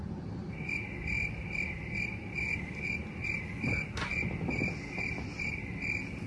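A cricket chirping steadily, about three chirps a second, starting just under a second in. A single faint click a little past four seconds.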